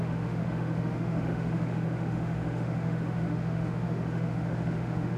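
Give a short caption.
Running noise inside a 500-series Shinkansen train in motion: a steady low hum and rumble.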